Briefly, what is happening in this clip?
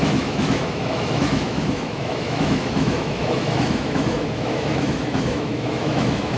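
JR Freight EF66 electric locomotive and its long train of container wagons passing close at speed.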